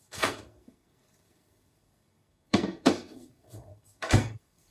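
A kitchen microwave's door being handled, heard as short knocks and thuds. There is one knock about half a second in, then a cluster of four near the end.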